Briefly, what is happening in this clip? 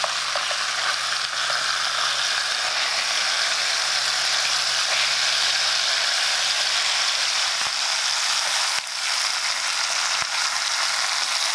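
Pork ribs sizzling steadily as they sear in a hot enamelled cast-iron pan, with occasional light clicks and scrapes of metal tongs turning the pieces.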